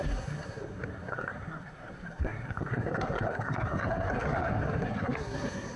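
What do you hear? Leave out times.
Underwater scuba breathing through a regulator: a short hiss on each inhale.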